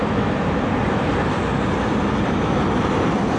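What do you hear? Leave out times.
Claas Lexion 670 combine harvester running while harvesting: a steady, even engine and machinery drone.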